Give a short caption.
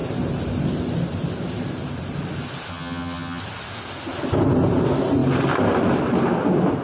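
Thunder rumbling almost without pause over heavy rain.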